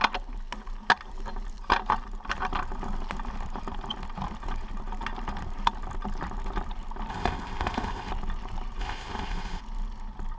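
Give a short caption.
Mountain bike rolling fast down a dirt forest track: tyres crunching over gravel and dry leaves, with scattered rattles and knocks from the bike over bumps and a steady low rush of air on the microphone.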